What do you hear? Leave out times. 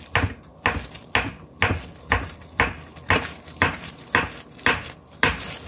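Kitchen knife slicing a thin egg omelette sheet into strips on a wooden cutting board.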